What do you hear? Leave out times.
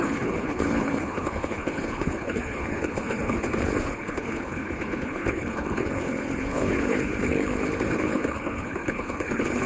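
Dirt bike engine running under way, its revs rising and falling again and again.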